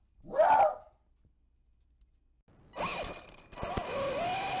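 Small electric drive motors and gearboxes of a toy RC tank whirring in spurts as it drives and turns. A short loud whir comes about half a second in. From about three seconds a longer run follows, its whine rising and falling with motor speed, broken by a few sharp clicks near the end.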